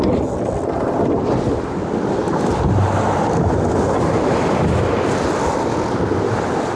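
Water rushing and splashing along the hull of a J70 sailboat driving hard through waves in strong wind, with wind rumbling on the microphone; heavier rumbles come about three and five seconds in.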